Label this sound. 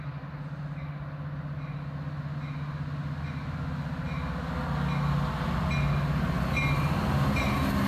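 passenger train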